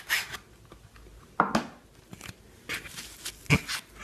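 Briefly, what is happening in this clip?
Cardboard knife-box packaging and a soft white wrapping being handled and pulled apart.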